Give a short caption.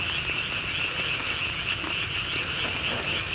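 A steady, dense chorus of calling animals, a high pulsing trill that never stops, with a few faint clicks over it.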